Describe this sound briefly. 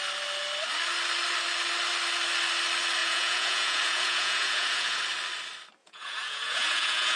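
Electric drill boring small holes through the thin steel side of a large metal can, in three long runs with short pauses between.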